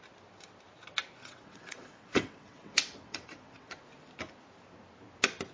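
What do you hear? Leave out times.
Laptop motherboard parts being handled by hand on a work table: scattered sharp clicks, taps and light scrapes of plastic and metal.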